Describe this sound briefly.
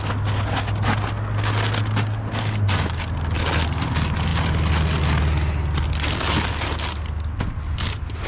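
Plastic snack bags crinkling and rustling as they are handled and pushed onto the shelves of a small wooden food-pantry cabinet.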